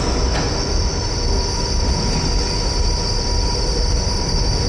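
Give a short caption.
DPP-550 plastic thermoforming machine running, with a steady high whine over its mechanical noise. Short hisses come several times, in twos and threes, as the pneumatic forming station cycles.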